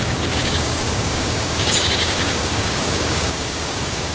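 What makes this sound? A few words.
stream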